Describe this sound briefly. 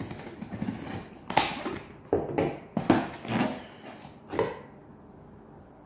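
Scissors cutting through packing tape on a cardboard box.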